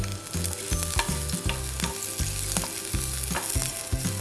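Chopped garlic sizzling in olive oil in a non-stick frying pan while a wooden spatula stirs it, scraping and tapping the pan about half a dozen times.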